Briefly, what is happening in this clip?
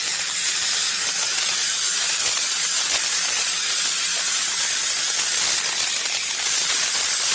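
A steam cleaner's wand jets steam into the coil and fan of a wall-mounted air conditioner's indoor unit, making a steady loud hiss.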